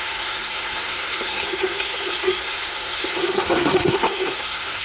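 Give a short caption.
Kitchen tap running steadily into a stainless-steel sink.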